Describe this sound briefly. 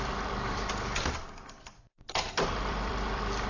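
16mm film projector running: a steady mechanical whirr with a constant hum and scattered clicks.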